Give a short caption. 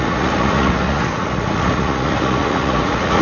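Hot oil sizzling steadily as a bundle of skewered sempolan balls deep-fries in a steel pan over a gas burner, under a steady low rumble.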